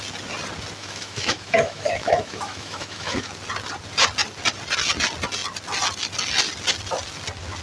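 Wooden spoon stirring spinach in a frying pan, scraping the pan and knocking against it in short, irregular clicks.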